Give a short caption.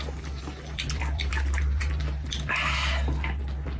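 Mukbang eating sounds: chewing, with scattered light clicks of chopsticks and spoons against a pan, over a steady low hum.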